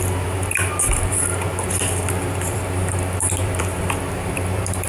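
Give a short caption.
A plastic spoon stirring cubes of gulaman jelly through a thick creamy mixture in a plastic tub: scattered wet squishes and sharp clicks at irregular intervals.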